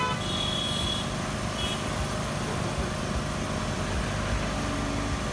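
Street traffic: a steady rumble of passing vehicles, with short horn toots near the start and again near the end.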